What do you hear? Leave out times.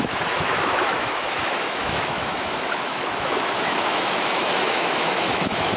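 Steady rush of surf breaking and washing around rocks, swelling and easing a little, with wind buffeting the microphone.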